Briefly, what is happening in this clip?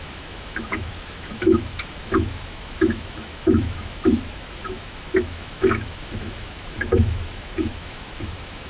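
Small waves lapping against a fishing boat's hull.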